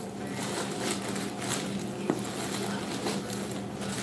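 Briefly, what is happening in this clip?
Plastic packaging crinkling and rustling as it is handled and pulled off a folded garment, with a few sharp knocks.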